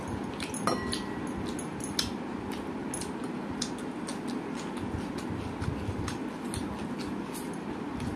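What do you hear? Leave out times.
Fingers mixing rice with dal on a steel plate: soft squishing with many scattered light clicks and clinks.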